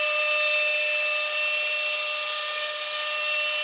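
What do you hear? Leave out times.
Electric random orbital sander with a dust-extraction hose running steadily on a birch end-grain tabletop, a whir with a high hiss and several steady tones.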